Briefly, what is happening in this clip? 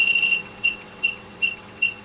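Elitech WJL-6000 halogen leak detector beeping rapidly as it picks up R134a refrigerant from a very slow leak.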